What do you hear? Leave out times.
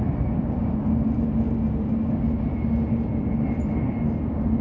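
Steady rumble and rushing noise inside the passenger car of a Shinkansen Hikari bullet train running along the line, with a faint steady whine over it.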